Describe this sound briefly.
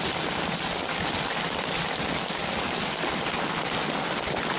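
Light rain falling.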